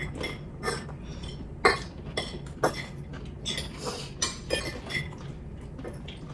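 Metal forks clinking and scraping against ceramic dinner plates while eating, in scattered light clinks a second or so apart.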